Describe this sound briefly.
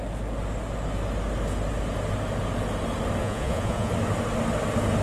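Class 43 HST power car's MTU diesel engine running at the platform in a steady drone.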